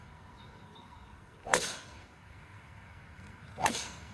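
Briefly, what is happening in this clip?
Golf club heads striking golf balls off the tee.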